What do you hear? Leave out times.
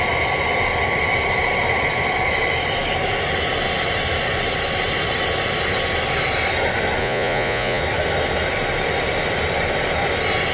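Handheld hair dryer running steadily, a rushing airflow with a high motor whine, blowing on lace glue to dry it.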